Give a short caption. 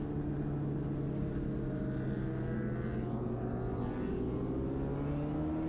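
Sportbike engine running at highway speed under heavy wind rush on the microphone.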